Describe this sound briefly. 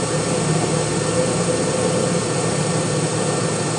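Benchtop CNC lathe running with a steady spindle whine while the tool cuts the spinning steel-or-aluminium pull stud, with three short louder spells of cutting noise.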